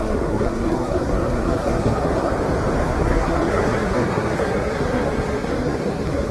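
Storm surf and hurricane wind: a steady rushing noise, with wind buffeting the microphone.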